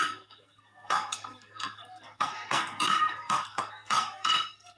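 Eating at a table: a quick, irregular run of about a dozen sharp clicks and taps, spoon on a ceramic plate and mouth noises of eating, some with a brief light ring.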